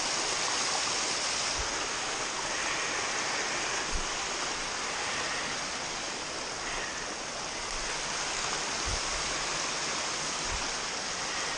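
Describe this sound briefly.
Small cold-water brook rushing steadily over rocks, with occasional short low thumps close to the microphone.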